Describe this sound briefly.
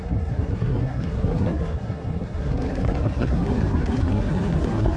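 Strong wind buffeting the microphone.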